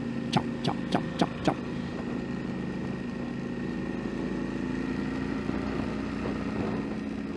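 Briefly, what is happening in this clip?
A 2009 Suzuki V-Strom 650's V-twin engine running under way with wind noise, heard from the rider's position.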